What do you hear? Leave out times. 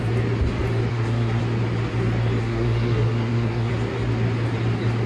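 Steady low mechanical hum, the room's background drone.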